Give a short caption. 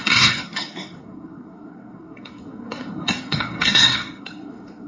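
Metal seafood cracker and pick cracking and clicking against rock lobster shell.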